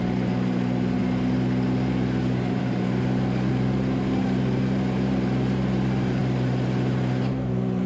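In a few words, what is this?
engine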